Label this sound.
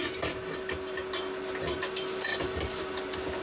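metal tools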